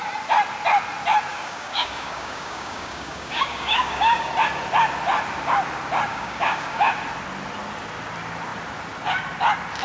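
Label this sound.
dog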